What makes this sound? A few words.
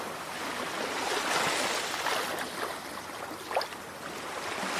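ocean waves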